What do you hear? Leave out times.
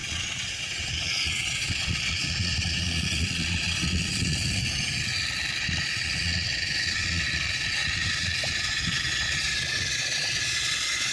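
Battery-powered 12-volt fertilizer spreader running, its small motor spinning out nitrogen fertilizer with a steady whirring hiss. Irregular low thumps sit underneath.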